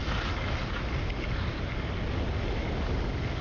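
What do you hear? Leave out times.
Wind buffeting a GoPro's microphone at skiing speed.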